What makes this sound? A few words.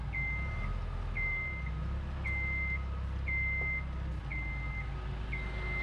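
motion alarm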